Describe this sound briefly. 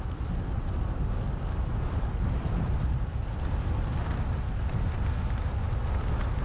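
Steady low rumble of wind buffeting the microphone while riding.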